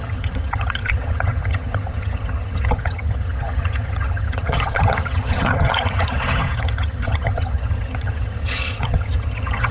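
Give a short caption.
Wind-chopped sea water sloshing and slapping against a GoPro's waterproof housing held at the surface, with several sharp splash hits at irregular moments.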